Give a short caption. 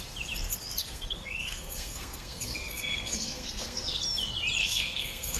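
Several small birds singing and calling, with many short chirps and trills through the whole stretch over a steady low rumble.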